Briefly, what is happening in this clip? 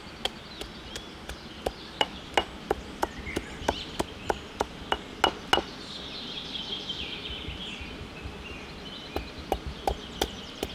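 Knife chopping on a wooden cutting board in runs of quick, sharp strikes.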